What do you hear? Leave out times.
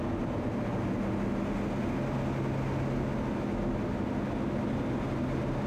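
Steady jet aircraft noise: a rushing drone with low humming tones that shift slightly in pitch.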